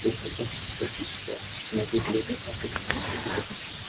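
Steady hiss from a video call's audio, with faint, muffled traces of a voice too quiet to make out underneath: a participant whose speech is coming through as not audible.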